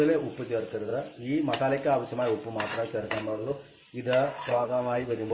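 Metal spoon stirring onion and spice masala frying in a non-stick pan: a sizzle with the spoon scraping, and several sharp clicks of the spoon against the pan.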